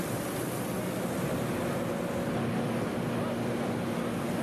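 Fire tender's engine and pump running steadily to drive a high-pressure jet of sanitizer from a roof-mounted water monitor. A continuous rush of noise lies over a steady engine hum.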